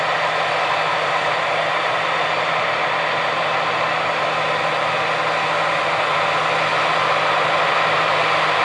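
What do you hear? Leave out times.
Big Bud 16V-747's Detroit Diesel 16V-92 two-stroke diesel engine working under load, pulling a wide chisel plow.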